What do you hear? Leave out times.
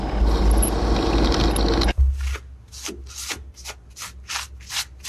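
Drill press running with its bit cutting into a steel plate.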